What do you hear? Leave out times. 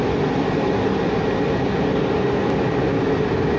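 Macedonian Railways class 461 electric locomotive running with its passenger train: a steady drone from its traction motors and cooling fans, with whining tones that rise and fall.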